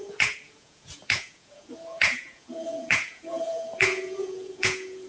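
Sharp clicks repeating at an even pace, about one a second, seven in all, over a faint steady hum.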